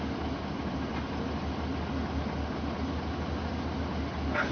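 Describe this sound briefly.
Heavy diesel engine of a log-loading excavator running steadily. Three short sharp noises rise above it during the loading.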